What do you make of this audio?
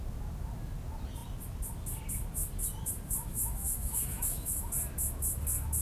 Newport Lakes, summer morning
A summer morning field recording at Newport Lakes Reserve, a former bluestone quarry and rubbish tip in the Western Melbourne suburb of Newport. The area is now a vast suburban park with a native nursery and twin human-made lakes, popular with many species of birds and people.
This recording was made using a Sony PCM-M10 recorder's built-in omnidirectional stereo microphones.
It was taken on January 15 2011 at 8.30am, on unceded Boon Wurrung land, part of the Eastern Kulin nations. I acknowledge the sovereignty of the traditional owners and pay my respects to their elders and all First Nations people.
ambiance, ambience, atmos, australia, birds, boon-wurrung, field-recording, insects, melbourne, naarm, nature, newport, newport-lakes